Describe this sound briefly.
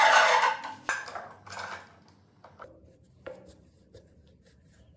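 Metal bar clamps being set across a glued-up hardwood panel and tightened.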